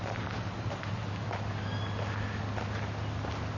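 Footsteps of a person walking down onto a gravel garden path, a soft step every half second or so.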